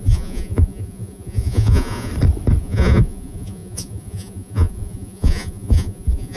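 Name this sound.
needle and thread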